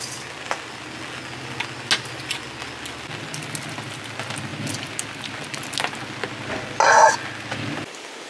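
Light clinks and taps of a spoon and small bowls while chicken is marinated in a steel bowl, with a louder clatter about seven seconds in, over a steady low hum that stops abruptly near the end.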